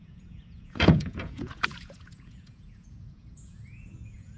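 A bass flopping on a kayak deck and splashing back into the lake: a quick burst of knocks and a splash about a second in, lasting about a second. Birds chirp near the end.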